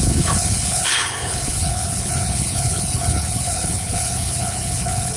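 JNR Class C57 steam locomotive (a 4-6-2 Pacific) rolling slowly past, its wheels and running gear making a steady low rumble on the rails. A short, sharp hiss of steam comes about a second in, and a steady tone from the level-crossing warning bell rings underneath.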